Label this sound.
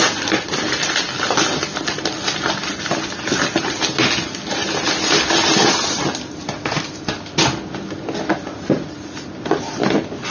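plastic bag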